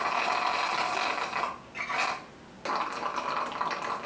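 Juice being sucked up a very long drinking straw: a bubbling, gurgling slurp that stops briefly twice near the middle before carrying on.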